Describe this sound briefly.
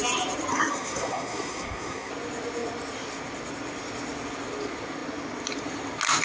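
Wax crayon and paper handling.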